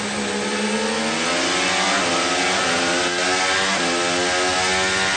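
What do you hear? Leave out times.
Mercedes turbo V6 hybrid engine of a 2024 McLaren Formula 1 car, heard onboard, accelerating hard out of a slow corner.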